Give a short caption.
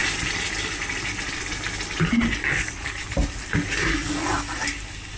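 Chicken frying in a pan.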